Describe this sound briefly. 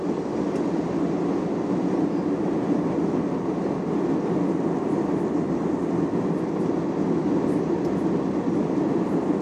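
Steady cabin noise of a jet airliner in cruise: engine and airflow noise heard through the fuselage as a constant low rumble.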